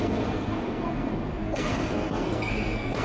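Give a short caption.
Badminton rally.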